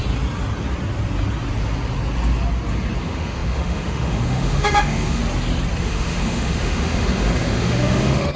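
Busy road traffic passing close by, a steady low rumble of engines and tyres, with one short car-horn toot about four and a half seconds in. The sound cuts out briefly twice near the end.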